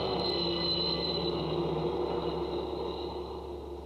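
1960s police patrol car going by at speed: its engine and a steady high-pitched warning ring, fading slowly as the car draws away.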